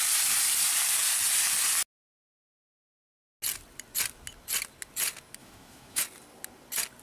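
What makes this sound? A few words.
sizzling pan, ferro rod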